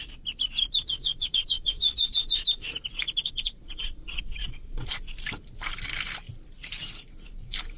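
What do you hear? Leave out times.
Domestic duckling peeping in quick runs of short high calls while splashing in shallow water in a sink.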